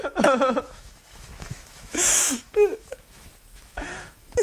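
A young man crying: broken, wavering sobs, a loud sniff about two seconds in, and more short sniffs and whimpers.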